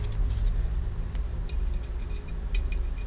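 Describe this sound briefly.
Steel magazine of a Browning Model 1971 .380 ACP pistol being handled and slid into the grip's magazine well: scattered light metallic clicks and scrapes.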